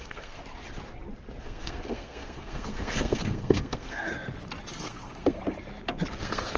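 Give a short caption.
Handling noise aboard a plastic fishing kayak.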